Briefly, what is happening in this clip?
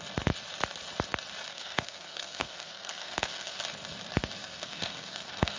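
Stick (MMA) welding arc burning an electrode at about 157 amps from an inverter welder: a steady crackling sizzle packed with frequent sharp pops.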